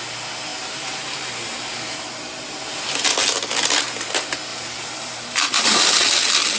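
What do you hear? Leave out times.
Close-miked object handling for ASMR: scattered sharp clicks and taps.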